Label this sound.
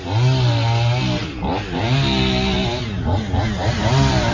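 chainsaw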